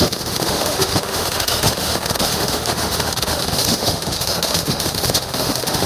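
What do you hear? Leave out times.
Motorcycle engine running as the rider pulls away and cruises through traffic, with wind rushing over the microphone.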